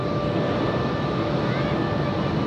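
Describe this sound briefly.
Jet airliner engines running at taxi power: a steady rumble.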